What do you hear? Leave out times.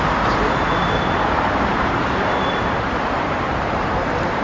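City street ambience: a steady wash of road traffic passing through an intersection.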